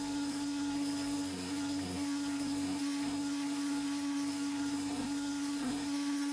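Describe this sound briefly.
Steady low hum over a faint hiss, unchanged throughout: the in-flight cabin drone of a Beechcraft Bonanza A36 on final approach, heard through the cockpit audio.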